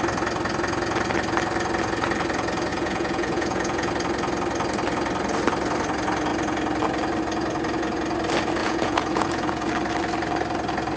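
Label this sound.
truck engine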